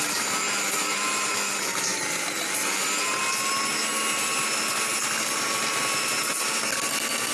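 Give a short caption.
Electric hand mixer running steadily, its beaters whisking cake batter in a glass bowl.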